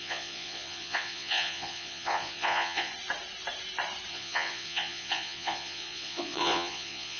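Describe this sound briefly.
Wooden spatula stirring and scraping chopped cauliflower in a nonstick kadai, in irregular short strokes.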